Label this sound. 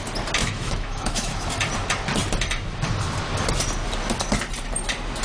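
punching bag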